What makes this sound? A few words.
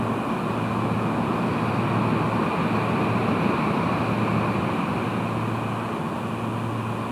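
wind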